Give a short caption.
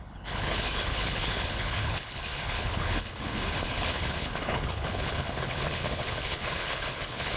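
Small firework novelty lit off.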